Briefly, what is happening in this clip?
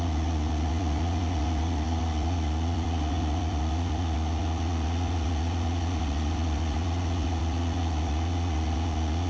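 Single-engine light aircraft's piston engine and propeller running steadily in level flight, heard from inside the cabin as a constant low hum with steady tones.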